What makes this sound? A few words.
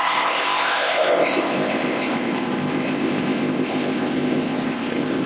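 freight train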